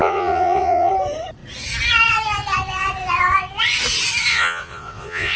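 Domestic cat yowling: a string of long, drawn-out meows whose pitch bends up and down, the first held almost steady for nearly two seconds.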